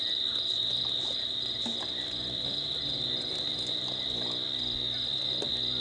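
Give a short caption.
Crickets in a steady, high-pitched trilling chorus.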